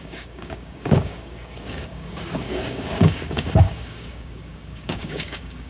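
Dull thumps of a heavy boxed package in a paper shopping bag being handled and set down. There are three loud ones, about a second and a half, three and three and a half seconds in, then a few lighter taps and clicks.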